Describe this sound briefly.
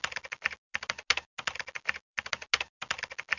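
Computer keyboard typing.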